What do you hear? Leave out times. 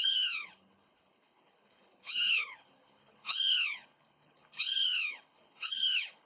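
A cat meowing over and over.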